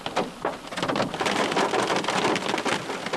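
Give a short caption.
Rain falling on a parked car, heard from inside the cabin: a steady wash of rain with many separate, irregular drops ticking on the roof and glass.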